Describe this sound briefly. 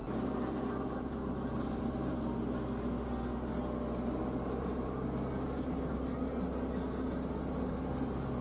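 Renault Ceres 95X tractor's diesel engine running steadily while driving, heard from inside the cab.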